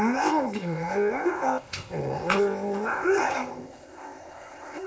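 Dog whining in three long, wavering whines, the last one quieter: the anxious whine of a dog too frightened of a cat to fetch its ball.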